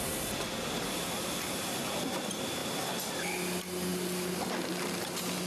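Banknote packaging machinery running: a steady mechanical whirr with hiss. A low steady hum joins about three and a half seconds in.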